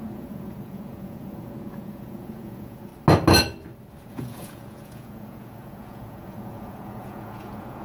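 Two sharp clinks of kitchenware knocking together in quick succession, about three seconds in, with a short ring after each, then a faint knock a second later.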